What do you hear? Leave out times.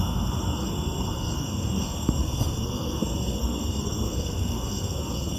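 Steady night chorus of crickets and other insects trilling, over a faint low rumble.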